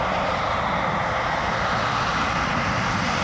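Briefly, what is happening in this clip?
Heavy lorries, Volvo FH and Scania tractor units, driving past on a main road: a steady roar of diesel engines and tyre noise on wet tarmac.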